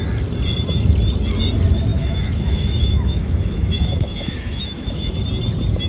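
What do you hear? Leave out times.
Outdoor ambience: insects droning steadily at a high pitch, with scattered bird chirps over a low rumble.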